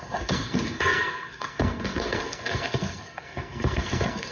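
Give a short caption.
Kitchen handling sounds: a run of knocks, rustles and clatter from a sealed plastic meat tray and cookware.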